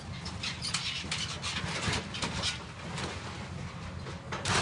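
Demolition of a corrugated-metal Quonset hut by a Caterpillar excavator: repeated cracking and crunching of breaking wood and sheet metal over the low, steady rumble of the excavator's diesel engine, with the loudest crash a little before the end.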